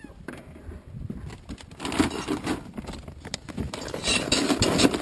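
A container scooping dry cat food from a large woven sack: the bag rustles and the kibble scrapes and rattles, busiest in the second half.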